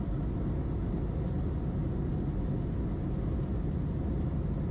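Steady low rumble of engine and airflow noise heard inside the cabin of an Airbus A321 climbing after takeoff.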